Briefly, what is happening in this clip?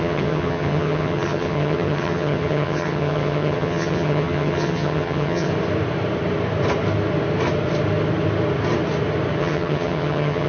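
Kitchen knife chopping green beans on a cutting board.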